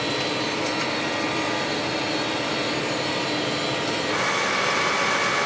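Farm machine's engine running steadily, heard from inside its cab as an even drone with a faint hum.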